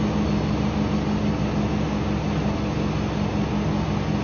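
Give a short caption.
Heavy engine running steadily.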